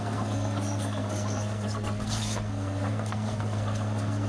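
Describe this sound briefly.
Small Komatsu crawler bulldozer's diesel engine running steadily under load as it pushes dirt, with scattered metallic clanks.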